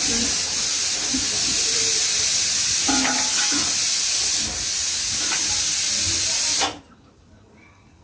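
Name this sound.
hiss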